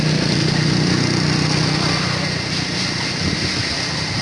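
A small engine running with a steady low drone, loudest in the first two seconds and then fading.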